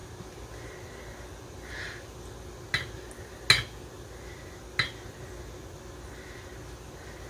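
A few sharp taps of a spatula against a glass measuring cup as thick melted chocolate is scraped out, the loudest about three seconds in, over a low steady room hum.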